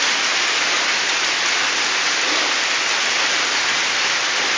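Light rain falling, a steady even hiss of fine drops.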